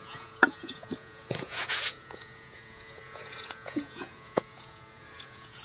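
A raw whole chicken being handled on a wooden chopping block: scattered wet squelches and light knocks, with a few sharp clicks and a short rustling noise about one and a half seconds in.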